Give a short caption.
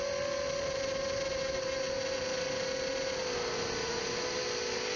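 Electric motor and propeller whine of a small FPV model aircraft, picked up by the GoPro on board.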